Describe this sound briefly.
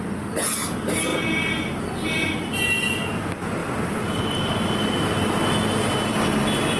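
Road traffic running past: a steady rush of engines and tyres with several short horn toots.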